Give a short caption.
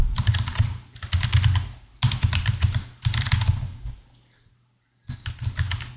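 Rapid typing on a computer keyboard in runs of quick keystrokes, broken by brief pauses.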